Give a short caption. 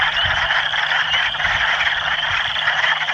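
Wood frogs (Lithobates sylvaticus) calling in a dense chorus, many voices overlapping into one continuous, unbroken sound.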